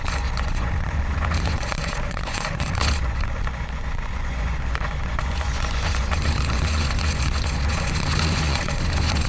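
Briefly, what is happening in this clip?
A car driving, heard through a camera mounted on the outside of its body.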